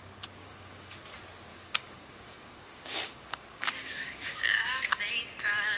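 Yellow slime being poked and pressed with a finger, giving a few sharp, separate pops and clicks.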